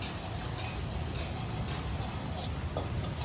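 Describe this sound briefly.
Metal spatula scraping and clanking against a steel wok while egg and noodles sizzle in hot oil, in many quick irregular strokes. A steady low rumble runs underneath.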